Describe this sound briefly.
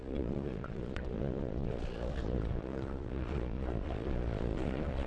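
Wind rushing over the camera microphone at skiing speed, a steady low rumble, with the hiss of skis running over cut-up powder snow.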